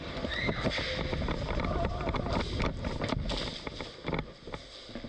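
Rumbling microphone noise and gear rattle as an airsoft player moves quickly with the camera, with many sharp clicks and knocks scattered through it. It gets quieter after about four seconds.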